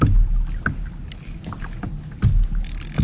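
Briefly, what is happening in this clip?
Water slapping and knocking against a plastic fishing kayak's hull in irregular low thumps while a big hooked fish pulls the boat around.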